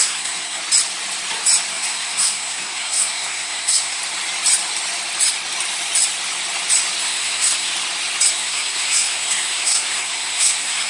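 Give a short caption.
Automatic band saw blade sharpening machine running.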